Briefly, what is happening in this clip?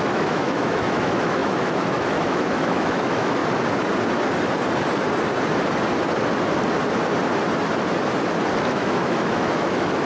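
River water flowing steadily, an even wash of water noise with no breaks or changes.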